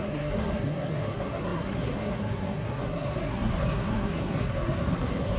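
Gas-powered leaf blower running steadily outside the bus door, heard from inside the bus, with a steady whine over its engine noise.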